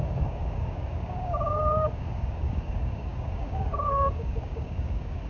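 Chickens calling twice, each a short held note about half a second long, about two seconds apart, over a low steady rumble.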